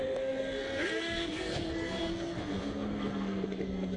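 Suzuki GSX-R1000 sportbike engine running under wind noise while riding, its pitch dropping in steps about a second in and again near three seconds in.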